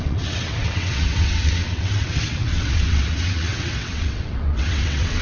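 Steady whirring and hiss from a small toy robot car's electric drive motors and gears as it drives, thinning briefly about four and a half seconds in.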